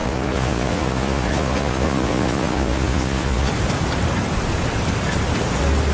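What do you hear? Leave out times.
Shallow mountain stream rushing over rocks, a steady loud wash of water.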